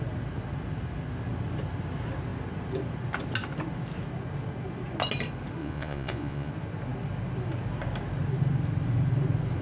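A few sharp metallic clinks of hand tools and small parts on a motorcycle engine, two about three and a half seconds in and a quick cluster just past five seconds, over a steady low background hum.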